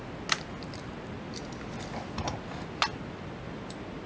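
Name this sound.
computer clicks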